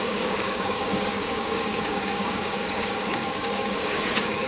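Steady sizzling hiss of oil on a large flat iron street-stall griddle where kebabs and fried pieces are cooking, over a low hum of street traffic.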